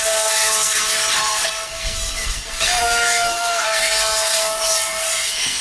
Rue LIB, Dakar, Senegal - metal workshop 2